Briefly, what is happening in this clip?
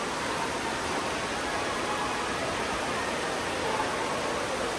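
Steady rush of spraying and splashing water from an indoor water park's splash-play structure and fountains.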